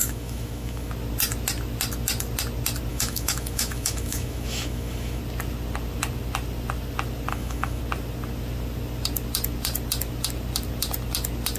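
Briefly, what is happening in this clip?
Toothpick tips on gloved fingers tapping a small glass shot glass.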